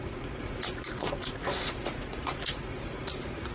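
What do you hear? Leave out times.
Close-miked chewing and biting of pan-grilled chicken, a continual run of small sharp crunchy clicks with a couple of louder ones, over a faint steady hum.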